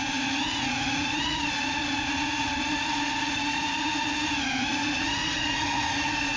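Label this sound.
drone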